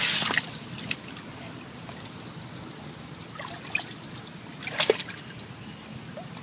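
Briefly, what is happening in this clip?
Akita puppy pawing and nosing in a shallow plastic pool fed by a garden hose: water trickling and sloshing, with a few light splashes.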